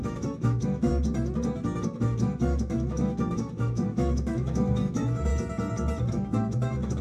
Konzert auf engstem Raum in der "Viertelbar" (nomen est omen): Joscho Stephan und Band. Besetzung: Gitarre, Rhythmusgitarre, Kontrabass. Ist Joscho Stephan der reinkarnierte Django Reinhardt? Das Stück heißt "Stomp". Leider nur das iPhone als Aufnahmegerät dabei gehabt ...